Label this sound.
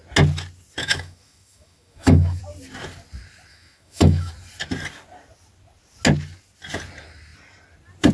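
impacts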